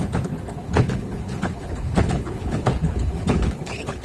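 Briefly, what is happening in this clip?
Wind buffeting the phone's microphone on a small open boat, a rough low rumble with irregular knocks and splashes of water against the hull.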